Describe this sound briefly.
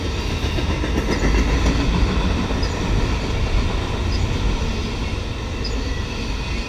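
Freight train of autorack cars rolling past, a steady rumble of steel wheels on rail with scattered clicks as the wheels cross rail joints.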